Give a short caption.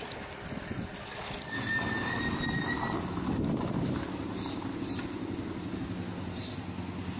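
Small waves washing over stones at the water's edge.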